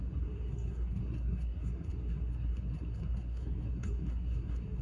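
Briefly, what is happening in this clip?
Grooming scissors snipping while cutting a dog's coat.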